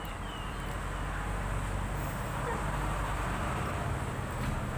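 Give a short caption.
Outdoor background noise: a steady low rumble and hiss that grows gradually louder.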